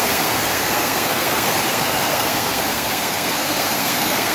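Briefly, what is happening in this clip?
Floodwater rushing down a swollen, muddy river in spate: a steady, loud rushing with no letup.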